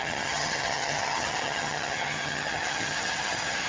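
Heat gun blowing a steady rush of hot air, warming graphic vinyl on a dirt bike's plastic side panel so it stretches into shape.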